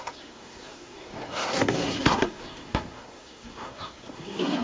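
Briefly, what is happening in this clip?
Plastic knocks, scrapes and rattles of a portable gas camping stove being lifted out of its hard carry case and the case being opened and put aside.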